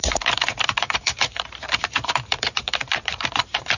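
Computer keyboard typing: a rapid, uneven run of key clicks, starting just after the beginning, as a web address is typed in.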